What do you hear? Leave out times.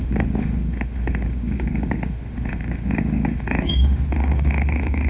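Egyptian Mau kitten purring steadily while being petted, a continuous low, fine-grained rumble.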